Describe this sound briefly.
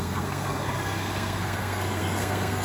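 Komatsu D85EX crawler dozer's diesel engine running steadily under load as it pushes earth and rock.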